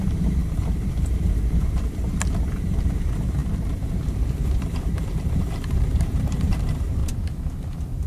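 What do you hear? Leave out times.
A taxi driving, heard from inside the cabin.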